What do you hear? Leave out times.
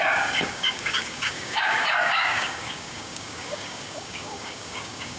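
Two cream Shiba Inus yipping and barking as they play, in several short bursts.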